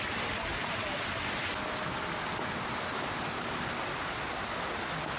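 Steady rush of a small mountain stream running over rocks, with a couple of faint clicks.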